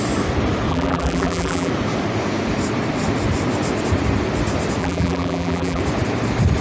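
Pencil scratching across sketchbook paper as lines are drawn, with a soft low knock near the end.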